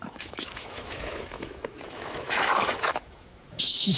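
Scraping and crunching of dry soil as a tarantula burrow is dug out and a stick is worked into it, with a few sharp clicks. Near the end a loud, steady hiss sets in, the loudest sound here.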